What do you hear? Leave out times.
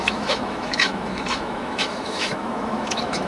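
A man chewing a mouthful of carrot slaw inside a car, with many small scattered mouth clicks over a steady background hum.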